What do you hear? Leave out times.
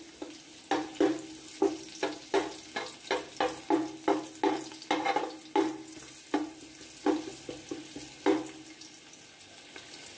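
Chopped garlic and ginger sizzling steadily in hot sesame oil in a pan. There are a few knocks early on.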